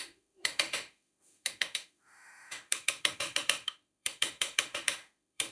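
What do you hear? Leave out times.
Flat carving chisel cutting into wood.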